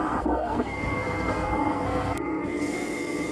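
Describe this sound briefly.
Mazak Integrex mill-turn machine running a cut. The spindle and drive give a steady whine that shifts pitch a couple of times, under a hiss of flood coolant spraying on the spinning part.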